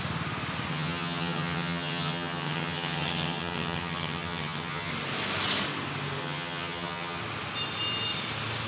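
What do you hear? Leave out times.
Road traffic noise.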